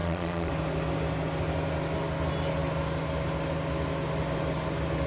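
Steady mechanical hum with a constant low tone, like a fan or household appliance running. A single faint click comes near the end.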